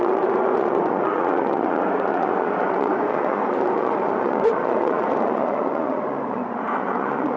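John Deere 5310 tractor's diesel engine working hard, its pitch rising and falling as the tractor churns through a muddy, water-filled trench. A single sharp knock about four and a half seconds in.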